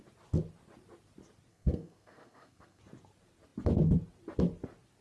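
Balloon being kicked up repeatedly with socked feet: dull, hollow thumps, spaced a second or more apart at first, then a quick run of louder thumps near the end.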